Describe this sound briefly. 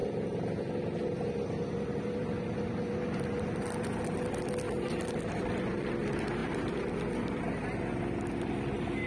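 Fire truck engine running steadily, an unbroken drone with faint voices around it.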